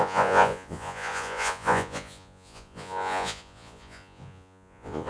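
Cardboard box and its packaging being handled and rummaged through: rustling and scraping in several short spells, with a few sharp knocks.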